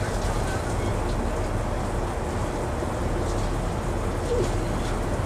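Steady, even background hiss with no distinct events, and a faint voice about four seconds in.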